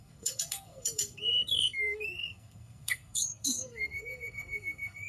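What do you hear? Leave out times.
Caged tledekan gunung (blue flycatcher) singing: a varied run of sharp high notes and clicks, a held whistle, and quick chattering series of notes.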